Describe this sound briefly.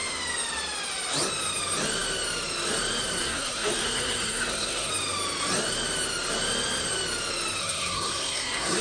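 A 1/5-scale electric RC car's motor and drivetrain whining as its wheels spin freely on stands under 8S power.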